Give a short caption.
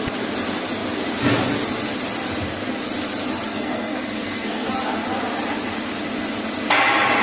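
Metal lathe turning a steel shaft under flowing coolant: a steady machine and coolant hiss.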